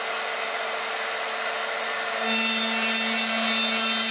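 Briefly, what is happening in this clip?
CNC router running a cut in a wooden board.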